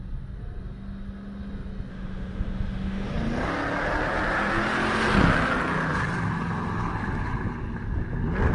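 '32 coupe hot rod's engine approaching and driving past, loudest as it goes by with its pitch dropping, then pulling away down the road with a couple more rises in engine noise near the end.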